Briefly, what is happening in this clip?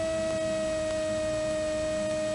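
Steady electrical whine on the Cessna 182T's cockpit intercom audio, slowly dropping in pitch during the landing roll-out.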